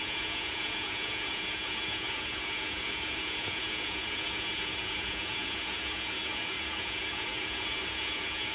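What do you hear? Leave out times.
CNC lathe turning a large cast phosphor bronze bushing dry, without coolant.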